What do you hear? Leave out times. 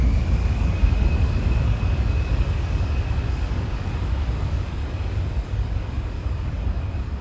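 Twin-engine jet airliner's engines spooling up to takeoff thrust.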